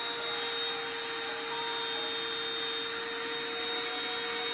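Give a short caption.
Small handheld rotary tool running steadily at one pitch as its diamond bit drills into sea glass, a constant motor whine with a grinding hiss over it.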